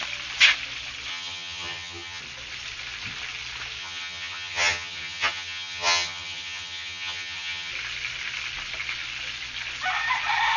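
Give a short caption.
Battered chicken bones deep-frying in hot oil in a wok: a steady sizzle.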